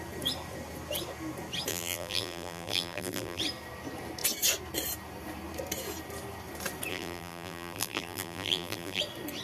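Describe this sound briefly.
Two people eating instant noodles with forks from steel plates: slurping and chewing, with a few sharp clicks.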